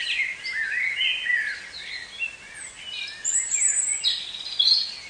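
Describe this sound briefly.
Wild birds chirping and singing in bursts of quick, high notes.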